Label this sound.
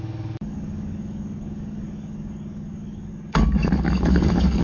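aircraft engine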